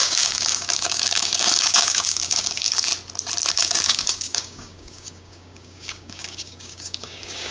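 Clear plastic wrapper of a football trading-card pack crinkling and tearing as it is peeled open by hand; the crackling stops about four and a half seconds in.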